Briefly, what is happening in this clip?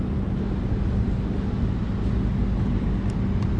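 Steady low rumble with a steady hum underneath, unchanging throughout.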